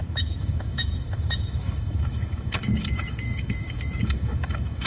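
ToolKitRC M4Q smart charger beeping as its control wheel is pressed: three short high beeps, then a longer beep lasting about a second and a half as the charge is stopped. A sharp click follows near the end.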